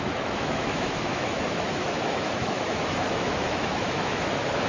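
Steady rush of running water pouring from inlet pipes into concrete trout-farm raceways.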